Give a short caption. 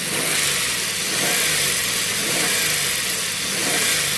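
1991 Toyota 4Runner's 3.0-litre V6 (3VZ-E) engine idling steadily, heard from the open engine bay.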